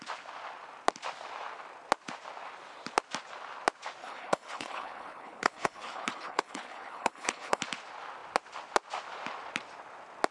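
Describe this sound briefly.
Bright Star Fireworks 'Slammer' 25-shot barrage cake firing: a rapid series of sharp launch thumps and bursts, with hissing tails and glitter crackle between the shots.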